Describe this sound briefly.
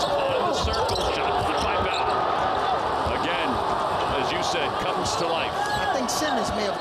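A basketball being dribbled on a hardwood court, with repeated short squeaks of sneakers on the floor as players move.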